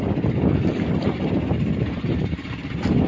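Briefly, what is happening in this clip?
Outrigger fishing boat's engine running continuously as the boat travels, a loud, ragged low rumble.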